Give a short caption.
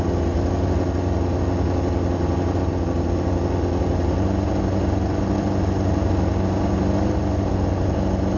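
A micro sprint's Yamaha R6 inline-four motorcycle engine idling steadily.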